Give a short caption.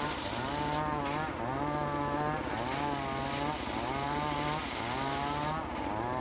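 Homemade circular saw ripping a trembesi (rain tree) plank: the large blade runs steadily through the wood with a loud hiss of cutting.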